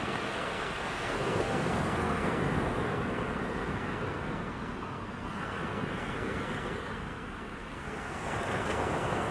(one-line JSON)
{"title": "Noordwijk, Nederlands - The sea", "date": "2019-03-29 12:00:00", "description": "Noordwijk-Aan-Zee, the sea at Kachelduin.", "latitude": "52.27", "longitude": "4.45", "altitude": "2", "timezone": "Europe/Amsterdam"}